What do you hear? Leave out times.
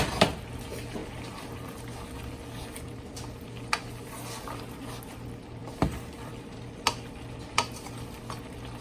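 Wooden spoon stirring chicken and vegetables in a large aluminium pot over a steady frying sizzle.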